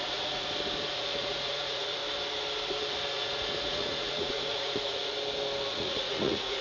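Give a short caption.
Fiat Punto S1600 rally car's 1.6-litre four-cylinder engine running steadily in fourth gear, heard from inside the cabin.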